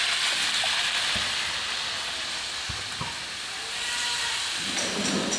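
Water poured from a plastic jug into a hot wok of frying vegetables, hissing and sizzling loudly as it hits the hot metal, the hiss slowly dying down over the next few seconds. A few light clicks are heard alongside.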